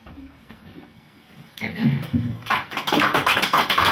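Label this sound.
applause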